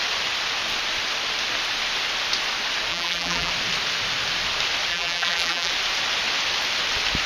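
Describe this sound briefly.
Steady rain falling.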